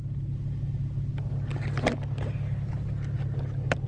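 Steady low hum of a car idling, heard from inside the cabin, with a few light clicks and knocks around two seconds in and again near the end.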